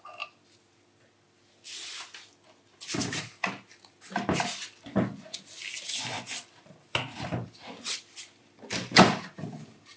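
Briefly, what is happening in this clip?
Hands-on disassembly of a portable band saw's metal housing and handle.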